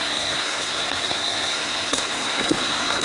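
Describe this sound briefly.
Insects trilling as one steady high tone throughout.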